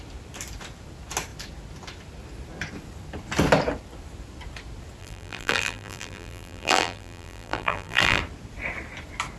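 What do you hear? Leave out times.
Scattered plastic clicks and knocks from a Lego Technic pickup truck model being handled and its parts fitted back on.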